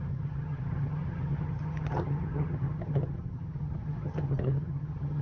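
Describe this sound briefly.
Loud, steady wind rumble on a microphone moving at racing speed, with a few faint clicks scattered through it.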